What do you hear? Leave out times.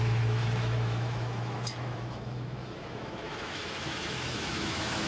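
A 4x4 vehicle's engine running with a steady low hum, with tyre noise on a sandy track.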